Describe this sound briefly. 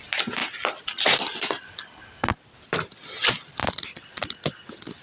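Dry twigs and brush rustling and crackling as they are pushed aside close to the microphone.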